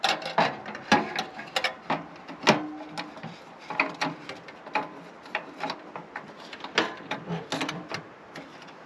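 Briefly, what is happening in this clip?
Objects being handled by hand: irregular clicks and knocks throughout.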